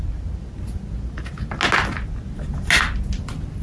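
Plastic flameless ration heater bag crinkling twice as it is handled, the two crackles about a second apart, the second louder, over quiet room tone.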